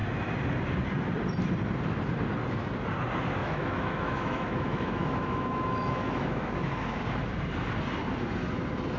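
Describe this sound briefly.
Container freight train's wagons rolling past in a steady rumble of wheels on rail.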